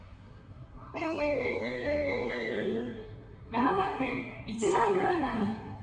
kuramaguchi subway station, kyoto - artificial voices, one ore two passengers
Kyōto-shi, Kyōto-fu, Japan, 31 October, 14:37